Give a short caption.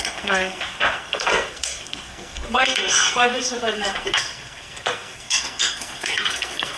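A metal spoon scraping and clinking against a metal pot and a ceramic baking dish as thick cooked callaloo is spooned out, with sharp clicks scattered irregularly throughout.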